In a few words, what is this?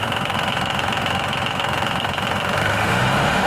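tractor engine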